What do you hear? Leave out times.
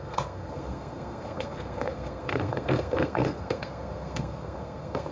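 Plastic lids of a small bento box being fitted and pressed shut: scattered clicks and knocks of plastic on plastic.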